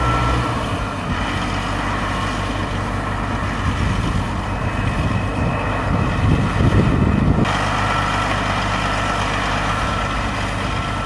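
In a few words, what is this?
tractor engine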